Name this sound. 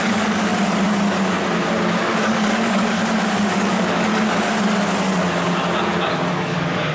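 race car engine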